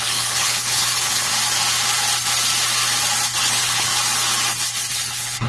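Lapidary trim saw's diamond blade cutting wet through a prophecy stone: a steady hiss of blade and coolant over the saw motor's low hum. Near the end the sound changes as the stone comes free of the blade.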